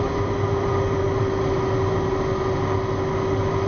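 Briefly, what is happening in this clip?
Steady rush of air over a glider's canopy during the final turn, heard from inside the cockpit.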